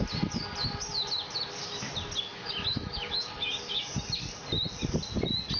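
Male white-eye (pleci) singing continuously, a fast run of short high twittering chirps and quick down-sweeping notes with hardly a pause. Low knocks sound underneath throughout.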